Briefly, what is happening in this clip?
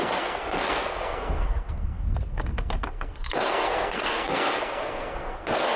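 Gunfire along a shooting range's firing line: many sharp, irregular shots, some overlapping.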